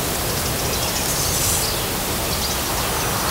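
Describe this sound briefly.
Outdoor ambience: a steady low rumble under high-pitched insect buzzing that comes and goes.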